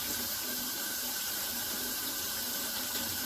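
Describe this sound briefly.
Kitchen faucet running steadily into a stainless steel sink, the stream broken up by hands rinsing and peeling wild onions under it.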